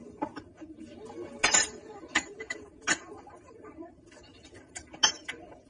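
A small spoon tapping and scraping against food bowls: a handful of short, scattered clinks and clicks, the loudest a brief scrape just under two seconds in.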